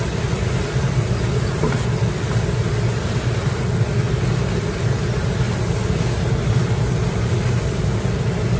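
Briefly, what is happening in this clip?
Pork, okra and mushrooms sizzling in a frying pan as they are stir-fried with a wooden spatula, over a steady low hum.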